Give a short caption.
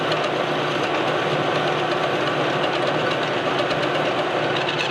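Metal lathe running steadily while a hand-ground high-speed-steel parting tool is fed by hand into a turning shaft, cutting a groove to about half-inch depth.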